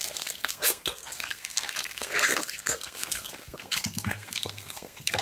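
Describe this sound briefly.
Close-miked wet mouth sounds of eating orange and licking it off a glass plate: many chewing clicks and smacks.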